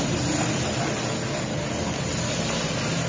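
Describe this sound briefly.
Besan (gram flour) frying in hot ghee, sizzling and frothing as milk is stirred in with a spatula.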